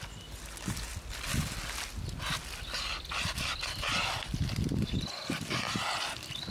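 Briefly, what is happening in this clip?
Machete-style knife cutting through raw pork belly on a plastic sheet over a wooden board.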